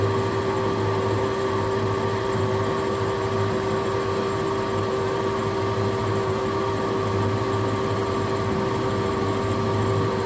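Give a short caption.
Metal-turning lathe running under power with the carriage feeding a carbide tool along a hardened steel bar on a very light, one-thou cut: a steady machine hum with a constant whine.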